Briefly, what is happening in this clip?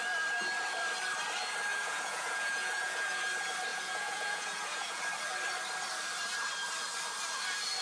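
Upright vacuum cleaner running steadily as it is pushed across carpet, its motor holding a constant high whine.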